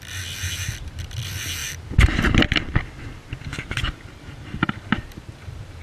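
Click-and-pawl Speyco Skagit salmon fly reel buzzing in two short runs as a hooked salmon pulls line off it. Then a loud thump a little after one and a half seconds in, followed by scattered knocks and clicks.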